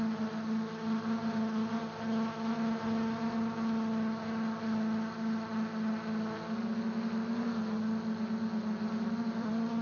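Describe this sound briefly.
DJI Mavic 2 quadcopter's motors and propellers humming steadily in flight, heard close up from the camera mounted on the drone's top.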